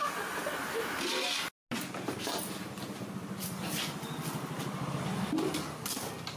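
Commercial stone wet grinder running with a steady hum as its roller turns through vada batter in a stainless steel drum. A few sharp clinks and knocks come on top as batter is scooped out of the drum by hand.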